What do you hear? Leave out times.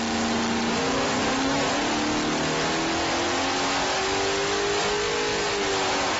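A 665 cubic inch (10.9 L) big-block Chevy stroker V8, carbureted and naturally aspirated, running on an engine dyno through open four-into-one dyno headers.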